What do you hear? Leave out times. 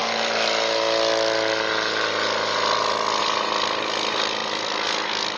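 A Legal Eagle ultralight's Half VW four-stroke engine running at full power on takeoff and climb-out. The engine note drops in pitch as the plane passes and goes away.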